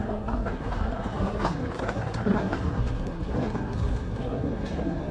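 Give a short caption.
Footsteps and handheld camera movement over a steady background hubbub in a large indoor market hall, with scattered clicks and knocks and faint distant voices.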